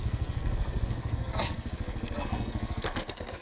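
KTM 690 enduro's single-cylinder engine running with a rapid, even thumping beat in a river crossing, with water splashing around the bike. The engine note dies away near the end.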